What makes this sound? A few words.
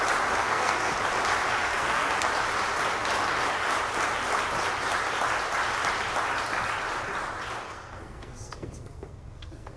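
audience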